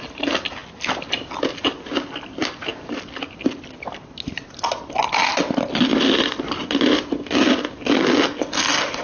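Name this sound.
chewing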